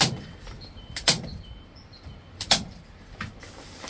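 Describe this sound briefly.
A hand staple gun firing staples through dark building paper into wooden boards.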